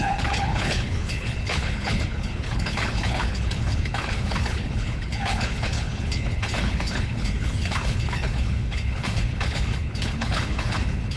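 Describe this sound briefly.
Boxcars of a freight train rolling past with a steady low rumble, their wheels clicking over the rail joints.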